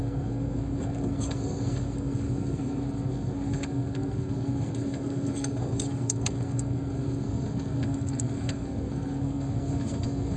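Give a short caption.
Steady hum of a car's engine heard from inside the cabin as the car drives slowly, holding one constant tone, with faint scattered clicks and rattles over it.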